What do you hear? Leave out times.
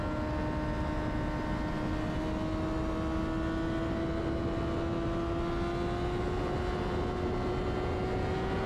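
2009 Honda CBR600RR's inline-four engine running at steady high revs while riding.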